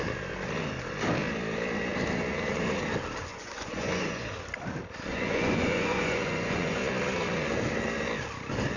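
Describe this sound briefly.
Honda CRF300 Rally's single-cylinder four-stroke engine running as the motorcycle is ridden slowly along a rough dirt trail, the revs rising and falling with the throttle and dropping briefly several times.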